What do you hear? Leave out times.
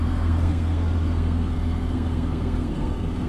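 Dennis Dart single-deck bus heard from inside the saloon while cruising at speed: a steady, loud low engine drone over tyre and road noise.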